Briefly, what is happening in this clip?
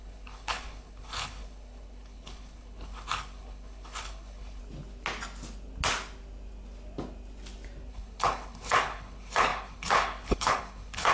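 Chef's knife slicing an onion into thin lengthways slices on a cutting board, each cut ending in a sharp knock of the blade on the board.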